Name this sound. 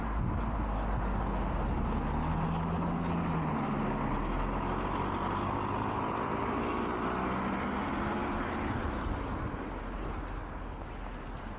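car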